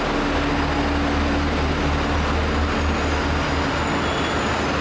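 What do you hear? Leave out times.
Trains standing and moving at a station platform, giving a steady, loud mechanical drone with a low rumble that holds through.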